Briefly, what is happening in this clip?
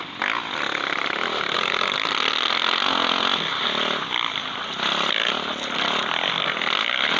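A Yamaha motocross bike's engine revving hard and easing off again and again as it is raced round a dirt track, heard from a helmet-mounted camera.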